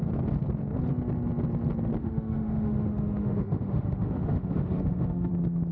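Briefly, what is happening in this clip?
BMW S1000RR's inline-four engine running under way.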